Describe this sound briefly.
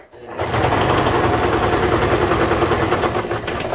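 Brother Star 1000 household sewing machine sewing a test seam after its repair, running steadily at speed with a rapid needle rhythm.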